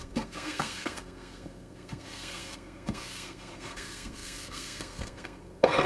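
A sponge rubbing over a black granite composite sink in repeated swishing strokes a little under a second apart, spreading a color-enhancing treatment over the surface. One louder, sharper stroke comes just past five and a half seconds in.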